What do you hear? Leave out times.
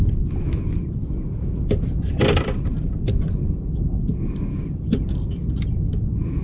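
A small catfish flopping on a fiberglass boat deck.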